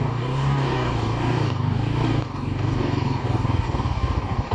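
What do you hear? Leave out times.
Honda FourTrax ATV's single-cylinder four-stroke engine running under way on a rough trail, its pitch rising and falling with the throttle.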